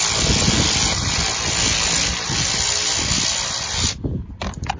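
Cordless battery ratchet running steadily with a high whine as it backs out a T50 Torx seatbelt anchor bolt, stopping shortly before the end.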